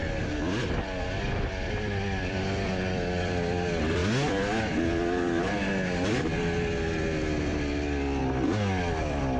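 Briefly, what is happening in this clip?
Motocross dirt bike engine being ridden hard, its pitch climbing and dropping over and over with throttle, gear changes and throttle chops, heard from on board the bike.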